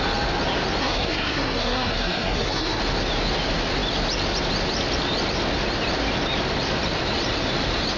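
Steady outdoor background hiss at daybreak, with a cluster of faint, high bird chirps about halfway through.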